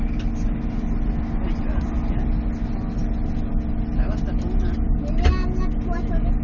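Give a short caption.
Steady running noise inside an X2000 high-speed train carriage at speed: a constant low roar of the wheels and running gear, with a hum of a few steady tones.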